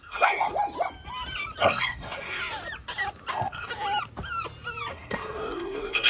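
Pekingese puppy whining and whimpering in a string of short, high, wavering cries, with louder, shriller cries near the end.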